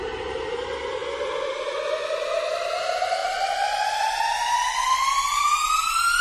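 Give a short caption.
Siren-like rising tone effect in a DJ remix: one tone with overtones glides slowly and steadily upward in pitch, growing slightly louder, with no beat under it.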